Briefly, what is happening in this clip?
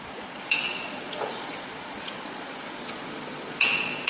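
Metal spoon clinking against a ceramic plate while scooping noodles.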